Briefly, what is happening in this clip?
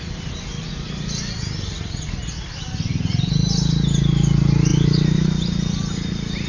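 Many songbirds chirping, trilling and singing over one another, as at a bird-singing contest, over a steady low rumble.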